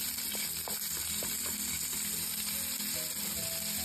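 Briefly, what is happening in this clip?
Chopped onion and garlic sizzling steadily in hot oil in a metal wok, with irregular taps and scrapes of a wooden spatula stirring them against the pan.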